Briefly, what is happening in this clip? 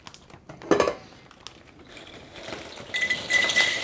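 Bugles corn snacks poured from a crinkly foil bag into a bowl.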